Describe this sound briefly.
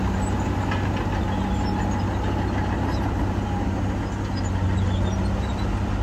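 Diesel engines of a tipper dump truck unloading dirt and an old Komatsu crawler bulldozer working beside it, running steadily with a constant low hum.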